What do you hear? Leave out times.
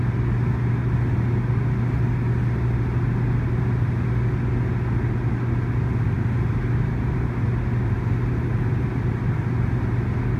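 Freight train of autorack cars rolling past at a distance: a steady rumble of wheels on rail.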